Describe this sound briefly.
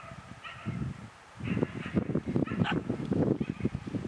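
A pack of puppies playing rough.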